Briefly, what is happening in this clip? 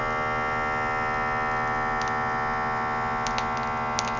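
Automatic blood pressure monitor's small air pump running steadily as it inflates the arm cuff.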